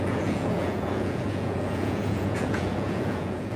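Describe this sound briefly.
Clay roof tile factory machinery running: a steady mechanical rumble and rattle over a low hum.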